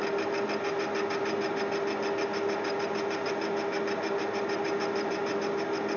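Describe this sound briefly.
Metal lathe running with a steady hum while a carbide turning tool takes a light cut on a cast grinder guard's hub.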